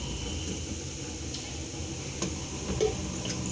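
Aluminium pressure cooker holding water and oil being tilted and swirled on a stone counter, giving a few light metal knocks, the loudest about three seconds in, over a steady background hiss.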